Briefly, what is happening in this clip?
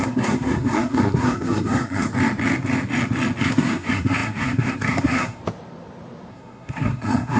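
Coarse 50-grit diamond stones of a Wicked Edge guided sharpener rasping in fast back-and-forth strokes along the steel edge of a dull Kershaw Skyline knife. The stones are new and not yet broken in, very rough.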